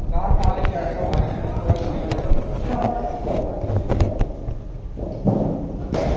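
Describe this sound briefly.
Indistinct voices echoing in a large indoor hall, with scattered sharp knocks and thuds.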